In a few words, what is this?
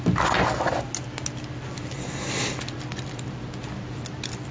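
packaging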